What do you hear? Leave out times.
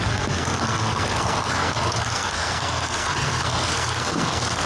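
HO scale model passenger train rolling past close by: a steady running rattle on the track, with many fine clicks and a low hum underneath.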